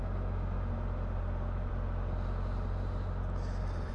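Can-Am Spyder RT Sea-to-Sky three-wheeler running steadily while being ridden, its engine hum under a steady wash of wind and road noise.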